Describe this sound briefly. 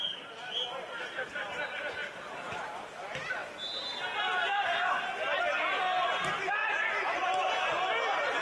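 Shouting and calling voices on and around a football pitch during live play, with now and then the thud of the ball being kicked.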